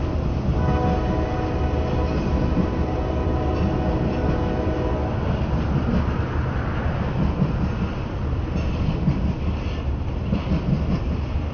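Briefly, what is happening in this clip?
Loaded coal hopper cars of a freight train rolling steadily past, a constant low rumble with wheel clatter.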